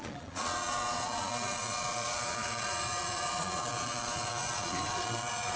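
An electric buzzer sounds one long, steady buzz. It starts abruptly about half a second in and lasts about five seconds.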